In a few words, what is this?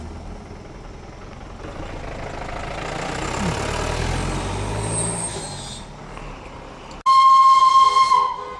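horn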